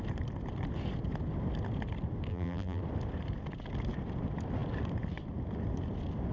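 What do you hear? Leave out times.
Long-distance skates scraping and gliding over snow-dusted natural lake ice, with wind buffeting the microphone and occasional sharp clicks.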